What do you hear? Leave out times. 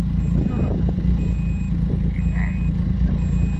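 Snowmobile engine idling in reverse gear.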